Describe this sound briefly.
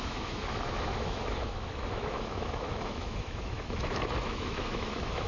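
Wind buffeting a body-mounted camera microphone while a mountain bike rolls fast over a rutted dirt trail, tyres and frame rumbling.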